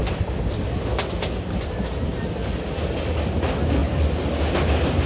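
ICF passenger coach of the Tapovan Express running along the track: a steady low rumble with scattered sharp clicks from the wheels.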